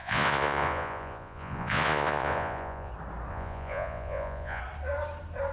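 Two shotgun shots about a second and a half apart, each trailing off in a long echo, the second louder. From about three and a half seconds in, beagles bay in short, repeated calls.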